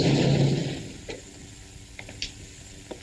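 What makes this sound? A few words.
sliding door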